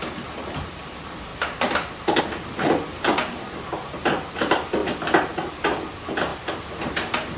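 Irregular clicking and short scraping starting about one and a half seconds in: screws being started by hand with a screwdriver into the plastic air deflector behind the seats.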